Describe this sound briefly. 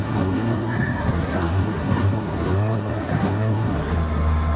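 Bernardini Tamoyo tank's diesel engine running loud and steady, its speed stepping up and down several times as it is revved.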